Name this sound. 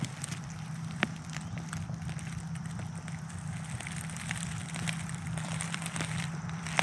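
footsteps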